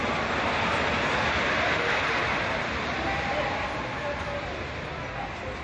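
A wooden roller coaster train rolling along its track nearby: a rushing roar that swells to its loudest about two seconds in and then slowly fades.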